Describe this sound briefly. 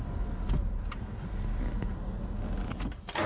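Car engine and road noise heard from inside the cabin while driving, a steady low rumble with a few light clicks.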